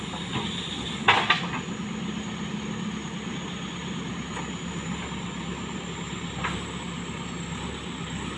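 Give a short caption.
JCB backhoe loader's diesel engine running steadily as the backhoe bucket digs and scrapes through earth and rocks.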